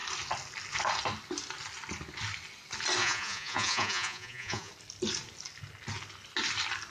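Wooden spatula stirring a thick cauliflower and potato curry in a nonstick pan: faint, irregular scraping and squelching strokes.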